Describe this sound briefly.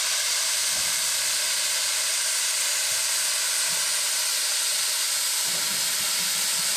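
Steam locomotive hissing loudly and steadily.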